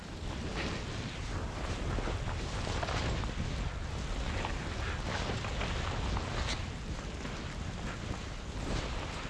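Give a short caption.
Wind buffeting an action camera's microphone as a skier runs down through deep powder.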